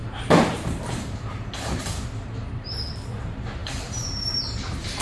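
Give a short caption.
Dogs barking in a kennel.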